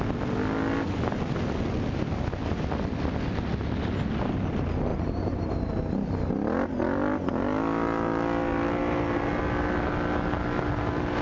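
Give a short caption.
Can-Am Renegade 850 XXC quad's Rotax 850 V-twin through a Yoshimura aftermarket exhaust, under way on a dirt track.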